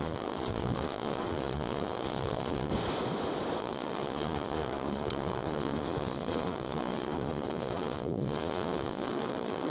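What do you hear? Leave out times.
Whitewater rapids rushing and churning around a kayak, with the paddle splashing through the water and wind buffeting the microphone in a steady loud roar.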